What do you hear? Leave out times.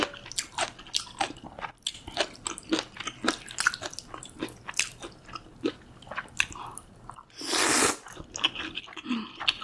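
Close-miked eating sounds: steady chewing and crunching with many small wet clicks.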